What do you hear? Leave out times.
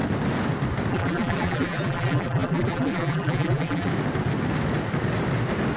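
Kerala temple-festival fireworks barrage (vedikettu): firecrackers and shells going off so rapidly that the bangs run together into one loud, continuous noise.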